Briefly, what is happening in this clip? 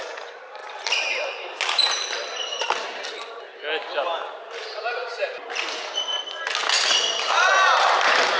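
Badminton rally in a large hall.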